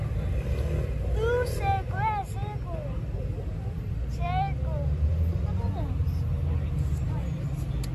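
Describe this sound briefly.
City street ambience: a steady low rumble of road traffic.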